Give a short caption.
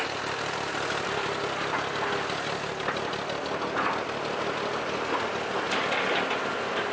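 Diesel engine of a loaded six-wheel dump truck running under load as it pulls through mud, its pitch shifting a few times as the revs change.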